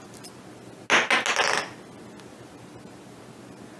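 A short metallic clatter about a second in, as a small steel hand tool is set down on the workbench. Faint ticks of handling follow.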